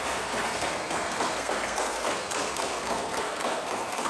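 Steady applause, many hands clapping together from children and adults.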